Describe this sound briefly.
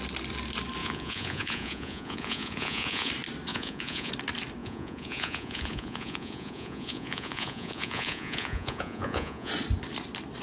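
Cellophane wrapper of a Panini Prizm cello pack of trading cards crinkling and tearing as it is handled and opened, with many short, irregular crackles.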